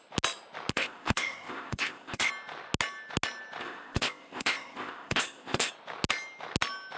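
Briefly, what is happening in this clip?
Gunfire from a 9mm STI Combat Master 2011 pistol: three spaced shots.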